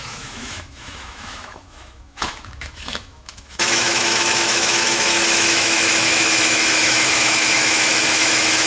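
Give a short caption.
A few light knocks as the zero-clearance fence is handled.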